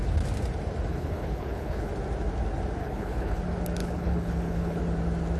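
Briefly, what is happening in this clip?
Coach bus driving, heard from inside the passenger cabin: a steady low rumble of engine and road noise.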